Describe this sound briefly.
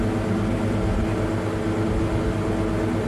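Steady mechanical hum with a constant low tone, like a motor or fan running.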